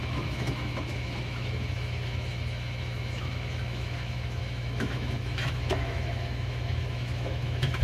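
Steady low hum with a faint watery hiss, and a few light clicks about four and a half to five and a half seconds in and again near the end.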